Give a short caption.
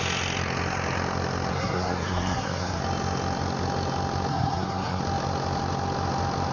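Tractor diesel engine running steadily while driving a wheat thresher.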